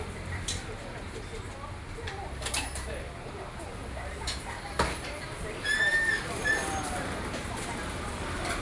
Zhongzheng Rd., Ruifang Dist., New Taipei City - Small restaurant waiting for food
Ruifang District, New Taipei City, Taiwan